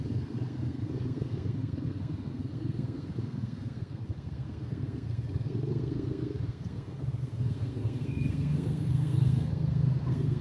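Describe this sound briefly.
Small motorcycle engine running steadily while riding slowly along a busy street, with a low rumble and road noise.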